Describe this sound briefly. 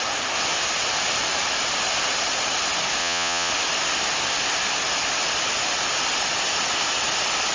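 Waterfall pouring into a rock pool, a steady rushing hiss.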